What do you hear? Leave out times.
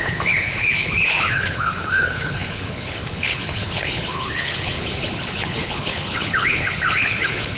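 Birds chirping against outdoor background noise.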